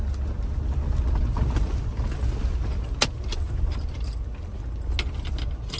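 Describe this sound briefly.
Mahindra Scorpio on the move at low speed, heard inside the cabin: a steady low engine and road rumble.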